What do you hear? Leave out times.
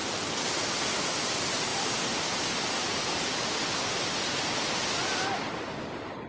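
Rushing white water of a shallow, rocky river rapid, a loud steady hiss with no rhythm.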